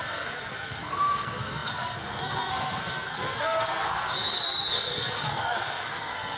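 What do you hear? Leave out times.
Basketball game play on a hardwood gym floor.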